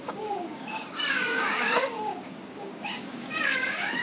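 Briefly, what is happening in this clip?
A young baby fussing in short, wavering whimpering cries, in a few separate bouts.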